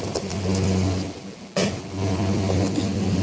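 Tarot cards being shuffled and handled, soft card slides and light flicks, over a steady low hum that dips briefly and comes back abruptly a little before two seconds in.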